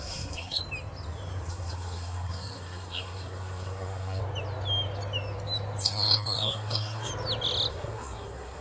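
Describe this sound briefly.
A chorus of bay-winged cowbirds singing: many overlapping chirps and whistled phrases, each bird at its own pace, over a faint low hum.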